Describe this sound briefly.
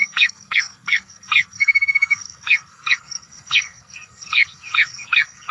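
Bush quail calling.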